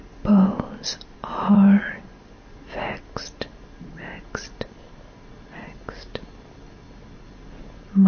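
Slow, close whispered speech, drawn-out words with pauses between them, and small sharp clicks between the words.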